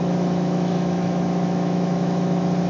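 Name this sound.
machine hum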